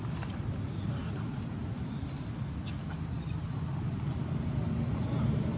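An insect's steady high-pitched drone over a constant low rumble, with a few faint ticks.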